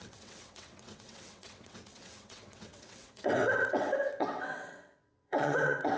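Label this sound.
cough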